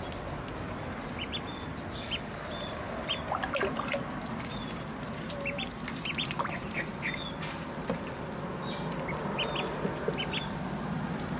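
Ducklings peeping in many short, high calls while they swim in shallow water, over a steady low background wash. The loudest sound comes a little over three seconds in.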